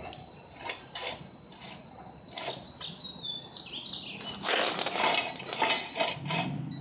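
Metallic clinks and knocks of tools and parts being handled in a shop, with one sharp, loud knock about four and a half seconds in.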